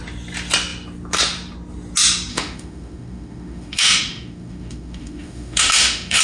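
Glock 19-pattern pistol on a Polymer80 frame being worked by hand: the slide racked and snapping forward and the trigger pulled, about seven sharp metallic clicks and snaps, the loudest about three and a half seconds in. The pistol will not fire, a fault the owner puts down to the striker.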